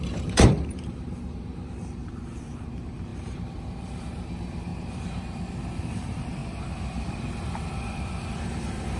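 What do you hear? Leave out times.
Some handling noise.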